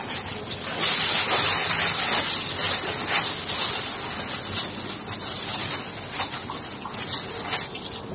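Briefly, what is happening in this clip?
Thin plastic shopping bag rustling and crinkling unevenly as it is handled, wrapped and tied in a knot.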